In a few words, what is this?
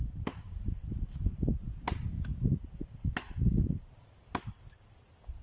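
machete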